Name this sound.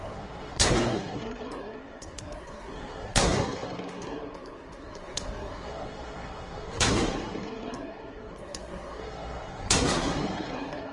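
pistol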